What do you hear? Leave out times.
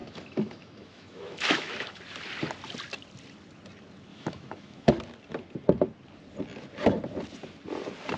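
Water splashing beside a plastic fishing kayak as a hooked smallmouth bass is brought alongside and landed, with scattered knocks and rattles against the hull and gear.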